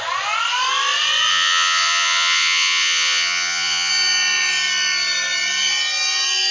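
Small bench grinder switched on, its motor whine rising over about a second as the wheel spins up, then running at a steady high whine. The tip of a small steel screw is held against the grinding wheel, grinding off its thread.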